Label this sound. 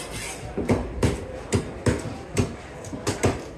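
knife chopping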